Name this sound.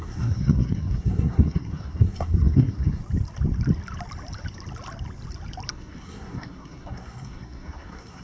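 wind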